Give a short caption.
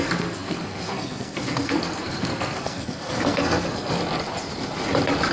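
Fully automatic disposable flat ear-loop face mask production line running on test, its machinery giving a steady mechanical clatter with irregular sharp clicks.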